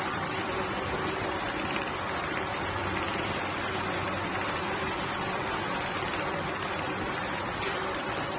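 Sokee 360-degree automatic template sewing machine running, its needle stitching rapidly while the template is driven through a grid pattern: a steady, dense mechanical whir with a low hum that comes and goes.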